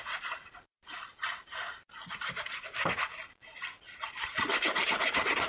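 Liquid craft glue squeezed from the applicator tip of a squeeze bottle and drawn across cardstock in a series of short, scratchy, breathy strokes. The strokes grow busier and louder near the end.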